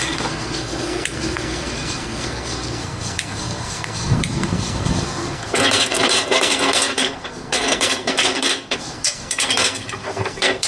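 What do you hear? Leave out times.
Metal clinking, knocking and scraping as a steel rod works on cast-iron fish-shaped bungeoppang molds.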